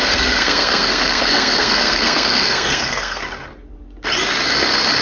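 Wingreat 2-in-1 electric food chopper's 600 W motor running in pulses from its press-top button, spinning its mixing attachment through chopped chilli: a steady high whine that falls in pitch as it winds down about three seconds in, then starts again about a second later.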